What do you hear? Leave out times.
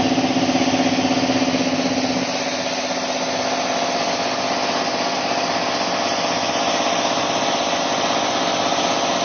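Air plasma cutter cutting a steel flat bar: a loud, steady hiss under a steady hum.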